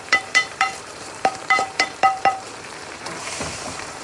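A small metal frying pan knocked about eight times against the rim of a wok, ringing clinks as the fried onion and garlic tempering is emptied out. From about three seconds in, a wooden spatula stirs the vegetables with a soft sizzle.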